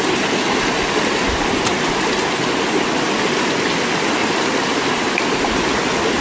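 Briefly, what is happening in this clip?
Shallow rocky stream rushing steadily.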